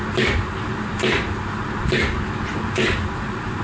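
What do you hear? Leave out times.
Jump rope skipping.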